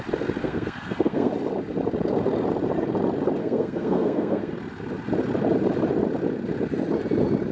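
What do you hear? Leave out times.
Kubota M6040SU tractor's four-cylinder diesel engine running steadily under load while pulling a disc plough through dry ground.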